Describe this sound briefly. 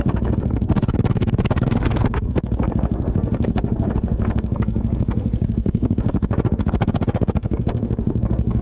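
Yamaha XT660X motorcycle's single-cylinder engine running through its exhaust with a steady low note, under a hiss that rises and falls.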